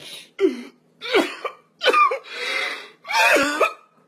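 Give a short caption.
A man sobbing loudly in uneven gasping bursts, ending in a fast stuttering run of sobs.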